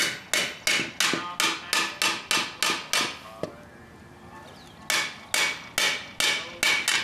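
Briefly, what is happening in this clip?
Ball-peen hammer striking a hot steel disc held in tongs on a wooden stump, peening dimples into the sunflower's seed centre.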